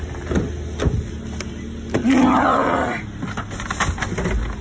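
Footsteps and a person getting into a car through its open door: scattered knocks and clicks, with a rough, drawn-out noise lasting about a second midway.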